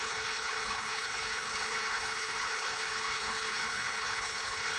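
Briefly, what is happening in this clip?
Steady electrical hum and whine that holds one pitch throughout.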